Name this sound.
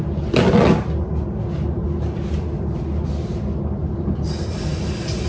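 faucet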